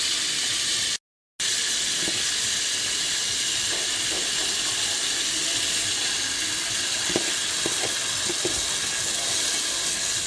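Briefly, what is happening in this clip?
Steady sizzling while green-coloured rice is stirred in a pot, broken off by sudden cuts.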